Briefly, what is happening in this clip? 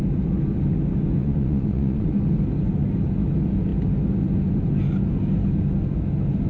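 Cabin noise of an Airbus A320-214 on the ground: a steady low rumble from its CFM56 engines and the airframe.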